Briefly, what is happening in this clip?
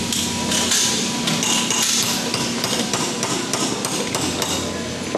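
Small hammer tapping and metal parts clinking as AR-15 lower receivers are assembled on a workbench.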